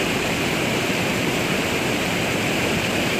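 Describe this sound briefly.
Rain-triggered lahar from Mount Semeru, a fast grey volcanic mudflow, rushing steadily down the river channel in a continuous churning water noise.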